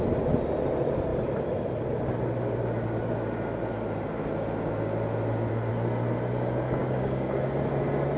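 Motorcycle engine running at low road speed, its note rising gently over the second half, under a steady rush of wind and road noise.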